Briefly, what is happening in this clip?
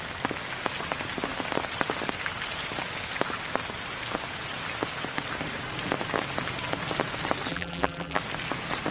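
Heavy rain falling through tree foliage: a steady hiss with many sharp, close drop hits.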